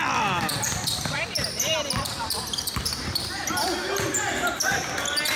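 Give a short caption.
Basketball game sounds on a hardwood gym court: the ball bouncing and hitting hands in irregular thuds, sneakers squeaking in quick high squeals, and players and spectators calling out in the background.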